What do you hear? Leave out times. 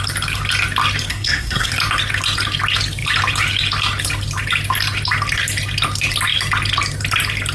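Thin trickle of water from a bathtub tap, pattering faintly and irregularly into the tub, over a steady low hum.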